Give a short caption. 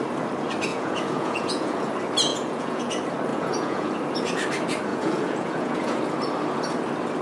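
Caged canaries fluttering between perches, their wings flapping, with scattered short chirps and call notes and a few sharp clicks.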